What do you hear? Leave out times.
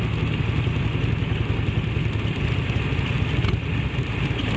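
A 1991 Harley-Davidson Electra Glide sidecar rig's 1340 cc Evolution V-twin running at a steady cruise through an aftermarket fish-tail silencer.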